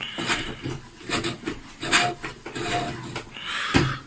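Soft irregular rubbing and scraping as hands turn the metal focuser knob of a small vintage Skybolt Yamamoto 50 mm refractor, moving its drawtube in and out.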